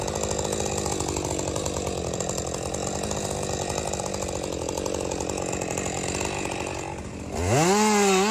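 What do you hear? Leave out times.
Gas chainsaw running at low speed.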